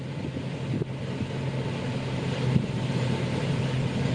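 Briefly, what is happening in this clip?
Massey Ferguson 40 RS combine harvester running steadily while cutting wheat, a continuous engine and threshing drone with a low hum.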